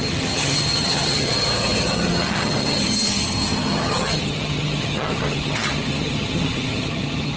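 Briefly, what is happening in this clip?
Rigid foam pieces handled in a workshop, with a few light knocks over a steady hum.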